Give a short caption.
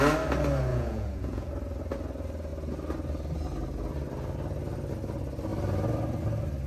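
Car engines running over a constant low rumble.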